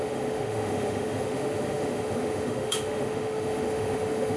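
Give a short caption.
Oven running with cookies baking inside.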